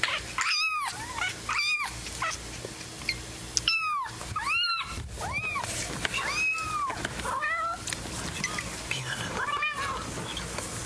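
A young kitten mewing repeatedly: about nine short, high-pitched mews, each rising then falling in pitch, with short pauses between groups. Faint.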